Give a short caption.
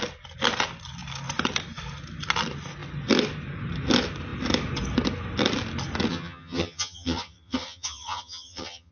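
A person biting and chewing hard ice from a thin slab, a fast run of sharp crunches.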